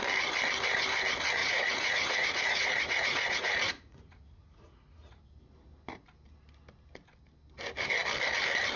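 A sanding block scrubbed back and forth across the freshly hacksawed end of a shotgun barrel, squaring up and smoothing the cut. The rapid rubbing strokes stop about three and a half seconds in, with a couple of light clicks during the pause, and start again near the end.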